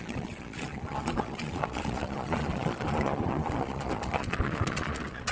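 Wind buffeting the microphone over water rushing and slapping against the hulls of a Windrider 17 trimaran under sail, with short splashy slaps throughout.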